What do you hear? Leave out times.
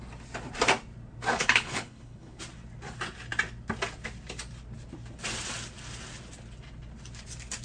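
Plastic wrapping and foil packs of trading cards being torn open and crinkled.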